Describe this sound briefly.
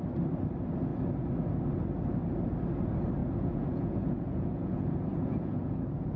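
Steady cabin noise of a Boeing 767-300ER in flight.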